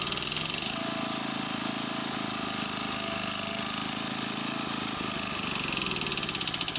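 Small air-cooled OHV engine of an Atex Carrier SL465 crawler carrier running steadily, its speed dropping near the end.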